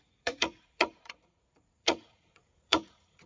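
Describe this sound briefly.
Repeated sharp blows of a hand tool striking wood, as in hammering or chopping timber for a house frame.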